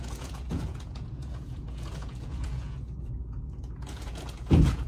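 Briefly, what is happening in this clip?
Plastic shipping packaging rustling and crinkling as it is handled.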